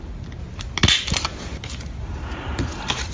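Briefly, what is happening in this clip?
Small handheld hole punch squeezed on paper, clicking as it punches through.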